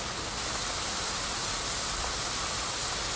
Soundscapes > Nature
Medium Rain 2 - July 2025
Definitely heavier than the last recording, but I wouldn't call this [i]heavy[/i] rain. Either way, still recorded with an iPhone XR.